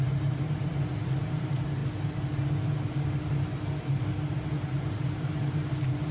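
Steady low machine hum with a hiss over it, unchanging throughout. A light clink of a metal fork on a china saucer right at the start, and a faint tick about six seconds in.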